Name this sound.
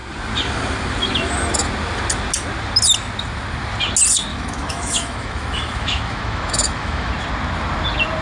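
bird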